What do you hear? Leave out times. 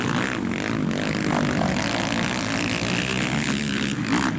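Racing quad ATV engines revving hard and backing off over and over as they take the track's jumps and turns.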